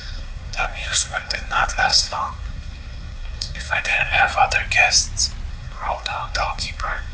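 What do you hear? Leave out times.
Whispered speech: a narrator reading a story aloud in a whisper, in several phrases with short pauses between, over a steady low background hum.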